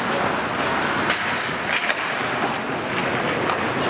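Ice hockey rink during play: a steady hiss with a few sharp clacks scattered through, as from sticks and puck on the ice.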